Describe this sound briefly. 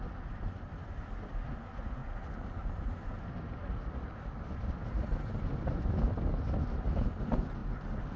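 Wind buffeting the phone's microphone: a loud, uneven low rush of noise.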